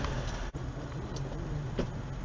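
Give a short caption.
Dashcam recording of road and engine noise, with a steady low hum.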